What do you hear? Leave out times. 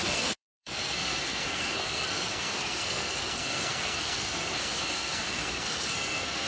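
Shallow rocky jungle stream rushing steadily, a loud, even rush of water.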